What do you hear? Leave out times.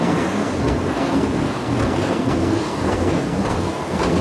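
Semi-truck diesel engines running loud with a pulsing exhaust rumble.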